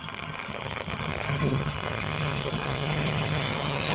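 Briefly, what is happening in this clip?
Boeing 747 jet airliner on landing approach passing low overhead, gear down.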